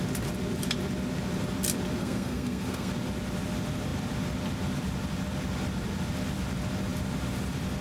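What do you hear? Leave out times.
Cabin noise inside an Embraer E170 jet airliner taxiing on the ground: a steady hum with a constant low drone from its GE CF34 turbofan engines at taxi power and the cabin ventilation, with a few faint ticks.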